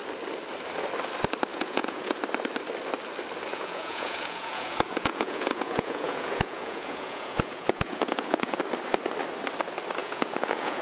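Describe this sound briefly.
Aerial fireworks going off continuously: a dense crackle of bursting shells with frequent sharp bangs.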